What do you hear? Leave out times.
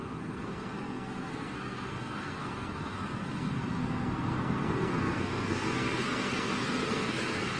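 Case IH Quadtrac 540's six-cylinder diesel engine running steadily under heavy load as the tracked tractor pulls a seven-shank subsoiler and disc harrow through the soil.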